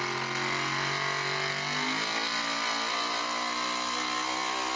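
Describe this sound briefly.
6200 outlaw-class 4x4 pulling truck's engine running at high revs under full load as it drags a weight-transfer sled.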